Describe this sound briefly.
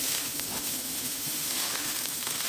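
Cubes of marbled beef sizzling steadily on a hot steel teppanyaki griddle, with a few light clicks of the metal spatula and fork against the plate.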